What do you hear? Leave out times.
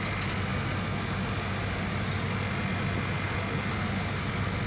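A boat's engine running with a steady low drone, unchanging throughout.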